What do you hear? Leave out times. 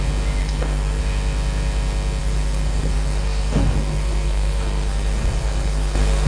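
Steady electrical mains hum in the audio feed, with a few faint knocks.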